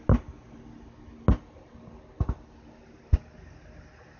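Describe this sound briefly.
A series of sharp, short knocks and taps at irregular intervals, about eight in all.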